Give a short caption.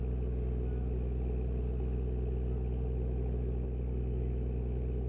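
Sightseeing boat's engine running steadily under way: a constant low drone with an even hum.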